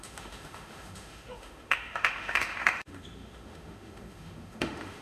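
Table tennis rally: the plastic ball clicks sharply off bats and table. About one and a half seconds in, the point ends with a loud burst of shouting and clapping, which cuts off abruptly; the next rally's ball strikes follow.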